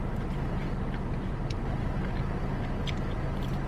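Steady low hum of a car's engine idling, heard from inside the cabin, with a few faint crunches of someone biting and chewing french fries.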